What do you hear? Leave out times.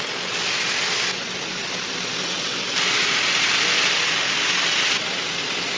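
Bacon strips sizzling on a hot flat-top griddle, a steady hiss over a low hum.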